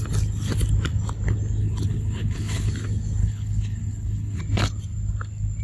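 Dry leaf litter crackling and rustling under a baby macaque scrambling to its mother, with scattered small clicks and one sharp snap about four and a half seconds in, over a steady low rumble.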